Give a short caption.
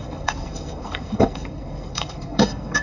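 Children chewing food, with chopsticks clicking against bowls and a glass serving dish.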